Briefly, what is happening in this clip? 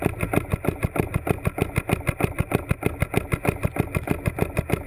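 A motor running steadily with an even, fast pulsing beat that does not change.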